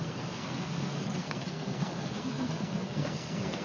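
Four-wheel-drive jeep's engine running steadily under load, heard from inside the cabin, over a steady rush of river water as the vehicle fords a glacial river.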